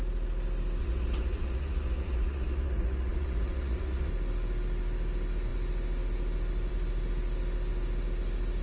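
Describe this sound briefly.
Wheeled excavator's diesel engine running steadily at constant speed.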